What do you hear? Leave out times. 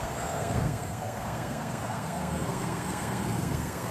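Canal water taxi's engine running loud and steady while the boat is under way. A thin high whine wavers up and down above it.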